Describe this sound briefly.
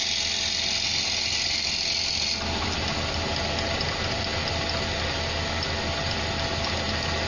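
Metal lathe running steadily with a low motor hum while a twist drill in the tailstock bores into the spinning wooden end of a pool cue, drilling the hole for a joint pin.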